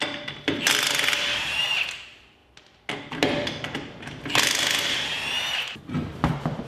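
Cordless impact wrench hammering lug nuts off a car's front wheel in two runs of about two and three seconds, its motor whine rising within each run. A few knocks follow near the end as the wheel is pulled off the studs.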